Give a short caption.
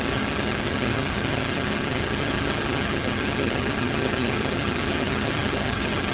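Steady mechanical hum with a few constant tones over a soft hiss.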